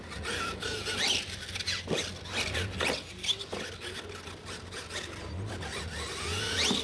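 Radio-controlled monster truck's motor whining in short throttle bursts, the pitch shooting up and dropping back several times, loudest about a second in and again near the end as it runs at a ramp.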